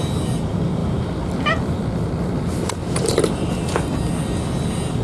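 A cat eating dry kibble from a plastic tray. One short, high meow comes about one and a half seconds in, then a few sharp crunches and clicks a second or two later.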